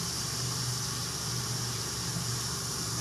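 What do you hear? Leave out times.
Bathroom sink tap running in a steady hiss, with a steady low hum under it.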